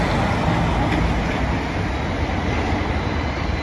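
Road traffic on a city street: a steady rumble of passing vehicles, slowly fading as a vehicle moves away.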